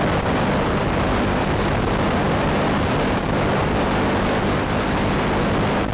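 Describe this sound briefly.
Onboard audio of an FPV drone in flight.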